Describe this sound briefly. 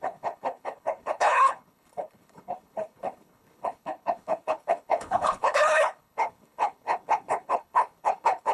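Chickens clucking in long runs of quick clucks.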